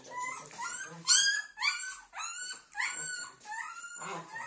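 Newborn puppy crying: a rapid string of short, high-pitched squeals and whimpers, about two a second, the loudest about a second in.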